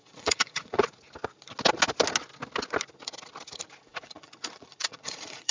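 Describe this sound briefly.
Screwdriver and hands working at an electric hob's plastic terminal block, undoing the terminal screws and pulling the wires out: irregular clicks, taps and scrapes.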